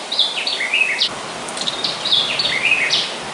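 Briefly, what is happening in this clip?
Wild birds singing over a faint steady outdoor hiss.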